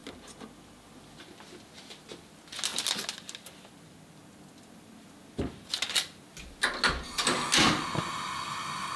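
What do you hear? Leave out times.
Bamboo steamer lined with parchment paper being handled on a steel stovetop: scattered light knocks and paper rustling.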